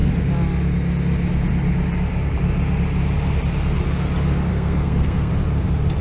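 Steady low hum of an engine running, with no change in level.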